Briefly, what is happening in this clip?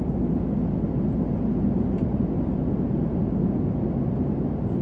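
Steady cabin noise of a jet airliner in cruise, heard at a window seat over the wing: an even, low rush of airflow and engines with no change in level.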